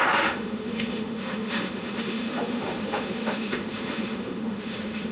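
A sharp clank against the frying pan just after the start, then a paper towel held in chopsticks wiped around the oiled nonstick pan, giving light scraping and scattered ticks over a steady low hum.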